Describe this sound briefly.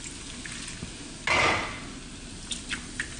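Metal spoon knocking and scraping against a frying pan as potato masala is stirred and hot water is added.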